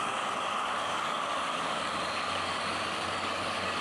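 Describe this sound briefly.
DB class 218 diesel-hydraulic locomotive's V12 diesel engine running loudly as it hauls an Intercity train past.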